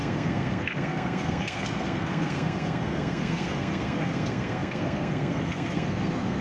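Steady machinery noise of a glass-cutting hall, with a few sharp cracks of scored float glass being snapped by hand along its cut lines, the loudest near the end.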